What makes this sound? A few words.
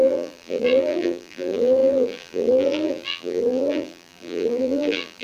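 pigeon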